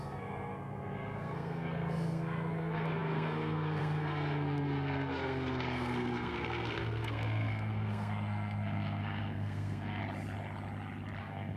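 Supermarine Spitfire's V12 piston engine in a flypast. The engine note grows louder, drops in pitch as the plane passes about halfway through, then slowly fades as it flies away.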